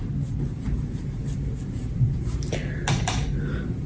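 A few soft clicks and taps about three seconds in, from a makeup brush being handled and swept over the face, over a low steady room hum.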